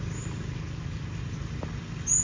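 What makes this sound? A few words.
engine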